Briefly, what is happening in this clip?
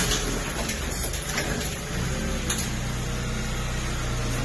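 An engine running and working, its pitch rising and falling again and again, with a few sharp knocks in between.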